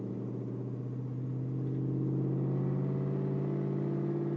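A 2000 Chevy Silverado's 4.8-litre V8 running through its aftermarket exhaust while cruising, heard from inside the cab. The exhaust note is steady and swells slightly about two seconds in.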